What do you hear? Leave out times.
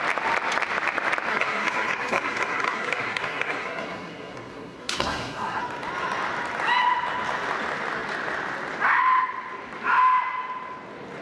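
Kendo bout with fencers' shouted kiai and sharp knocks of bamboo shinai strikes and stamping on the wooden floor.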